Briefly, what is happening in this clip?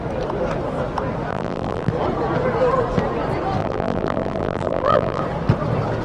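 Background voices of players and spectators echoing in an indoor sports dome.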